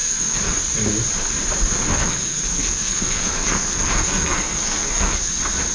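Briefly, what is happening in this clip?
Crickets trilling, one steady high-pitched tone throughout, with light clicks and scrapes of a small knife cutting raw meat over a metal tray.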